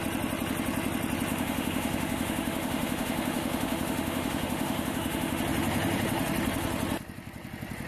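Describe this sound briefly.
Two-wheel walking tractor's single-cylinder diesel engine running steadily while it pulls a loaded trailer.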